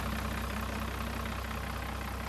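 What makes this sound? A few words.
truck engine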